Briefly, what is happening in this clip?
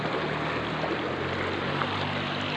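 Shallow stream rushing steadily over stones, with a faint low hum underneath.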